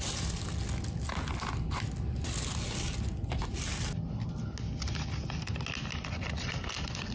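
Paper fries bag rustling and crinkling as it is handled and opened, with a few sharp crackles of paper near the end.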